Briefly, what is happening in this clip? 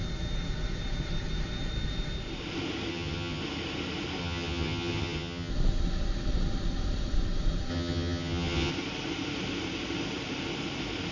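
Airbrush spraying paint onto plastic model parts: a steady hiss of air. At several sudden cuts it switches to louder stretches of a deeper rushing sound.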